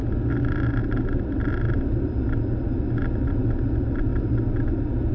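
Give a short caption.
Steady, loud flight-deck noise of a Boeing 737 in descent: a continuous rush of air over the airframe with a deep drone underneath, without distinct events.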